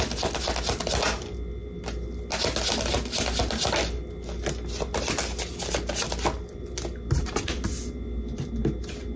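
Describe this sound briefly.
A tarot deck being shuffled by hand.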